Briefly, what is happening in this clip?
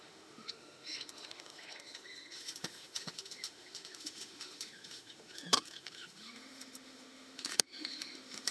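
Hand tools working galvanized sheet metal: small scrapes, squeaks and clicks.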